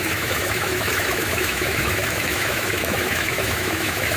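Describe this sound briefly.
Small stream trickling steadily, with a few soft low thumps now and then.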